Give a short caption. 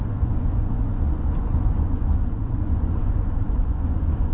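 Steady low rumble of a car driving at highway speed: tyre and road noise with the engine underneath, holding even throughout.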